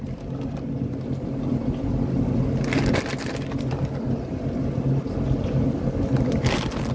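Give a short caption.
Plastic bag of grated cheese crinkling several times at irregular moments as handfuls are pulled out and scattered over a tray of potatoes. A steady low hum runs underneath.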